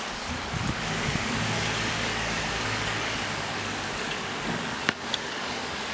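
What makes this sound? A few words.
rain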